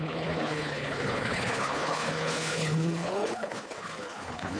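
Rally car engine running hard at high revs, its pitch swinging up and down around three and a half seconds in. Near the end come several sharp impacts as the car crashes off the road into the trees.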